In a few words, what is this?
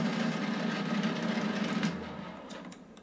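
metal lathe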